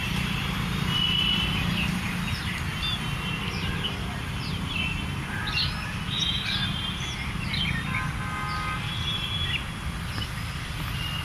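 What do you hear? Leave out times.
Small birds chirping and twittering on and off over a steady low rumble of outdoor background noise.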